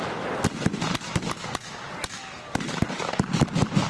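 Scattered blank gunfire: a dozen or more sharp shots at uneven intervals, some close together.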